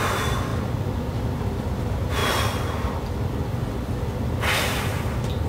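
A man's breathing under strain while holding a bodyweight bridge hold: three strong breaths, about two and a half seconds apart.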